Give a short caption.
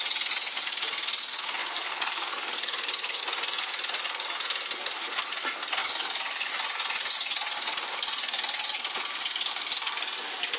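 A 5–8 t/h wood chipper running under load as branches ride its conveyor into the cutter: a loud, steady grinding din full of rapid cracking and splintering wood.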